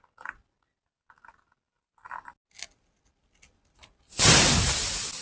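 Snap-off utility knife blade slicing along a shoe's white foam sole layer: one loud scraping cut of just over a second that tails off. Before it come a few faint small ticks and clicks of handling.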